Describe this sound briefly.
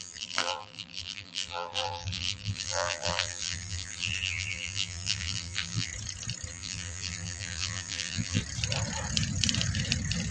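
Continuous rattling and road noise from riding along a rough concrete road, with many small clicks and knocks.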